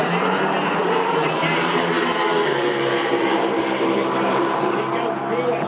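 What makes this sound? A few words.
drag motorcycle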